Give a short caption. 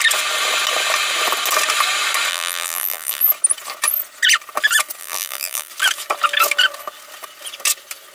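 Kitchen knife cutting up a whole raw chicken on a plastic cutting board: faint scattered clicks and snaps of the blade working through skin and joints.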